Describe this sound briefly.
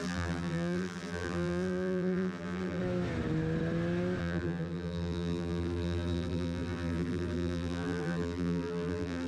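Arctic Cat two-stroke snowmobile engine under way, revving up and easing off again and again as the throttle is worked, its pitch swooping up and falling back.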